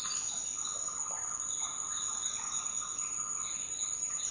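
Steady high-pitched background trill, pulsing quickly and evenly, with no other sound over it.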